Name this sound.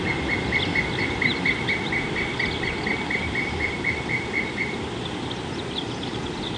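bird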